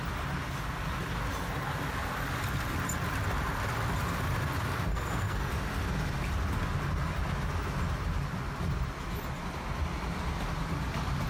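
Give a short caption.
Model trains running on the layout: a steady whirring of their motors and wheels rolling on the rails, with a few light clicks.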